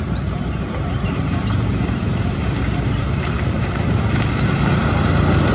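Steady outdoor vehicle noise, a low engine hum that grows louder toward the end. Three short rising chirps, high-pitched, sound over it about a second apart, then a few seconds apart.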